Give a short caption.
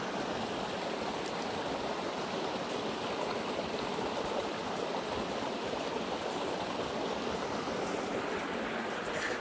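Small mountain stream running over rocks and a low cascade.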